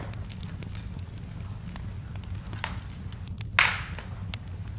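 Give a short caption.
Wood fire burning in a fireplace, crackling with irregular sharp pops over a steady low rumble.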